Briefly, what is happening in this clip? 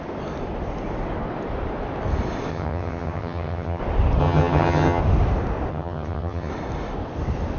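Rough surf breaking on a sand beach: a steady wash of waves from a worsening sea.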